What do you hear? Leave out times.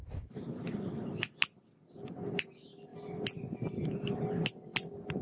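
A hammer tapping repeatedly on a rusty angle grinder's gear head, a run of sharp, irregular metal knocks with rattling and scraping between them, as the stuck armature bearing is driven to free the gear housing from the motor body.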